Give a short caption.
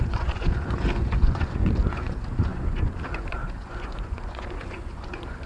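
Wind rumbling on the microphone of a bicycle-mounted camera while the bike rolls over a rough path, its tyres and frame giving off light rattles and clicks.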